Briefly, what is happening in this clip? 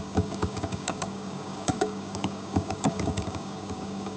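Typing on a computer keyboard.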